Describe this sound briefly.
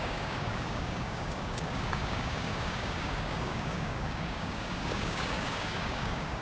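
Steady rush of fast river water with wind rumbling on the microphone.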